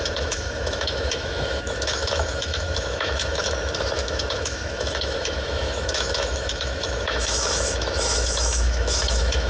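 Crackling of a wood fire from a fireplace-sound recording: irregular pops and snaps over a steady low hum. A louder hiss joins it for a couple of seconds near the end.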